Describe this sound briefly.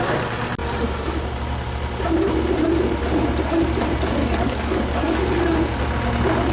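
Flatbed tow truck's engine running at a steady idle while the bed is tilted into a loading ramp; a steady low hum.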